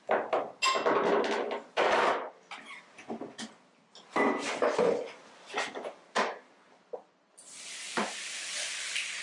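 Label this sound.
pouring liquid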